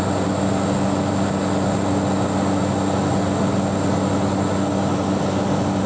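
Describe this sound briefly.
Airplane engines in cruise heard inside the passenger cabin: a steady, unchanging drone, a low hum of even tones over a constant hiss.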